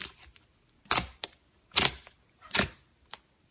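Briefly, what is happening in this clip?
Glitter slime being poked and squeezed by hand, giving off a string of sharp, irregular clicks and pops.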